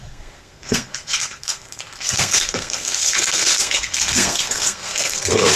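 Large paper print sheets rustling and crinkling as they are lifted and slid over a stack of prints. The handling starts about half a second in, gets busier partway through, and its loudest rustle comes near the end.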